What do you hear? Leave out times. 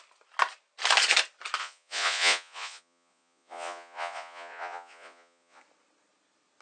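Crinkling plastic packaging and a rustling kraft paper bag as groceries are unpacked by hand.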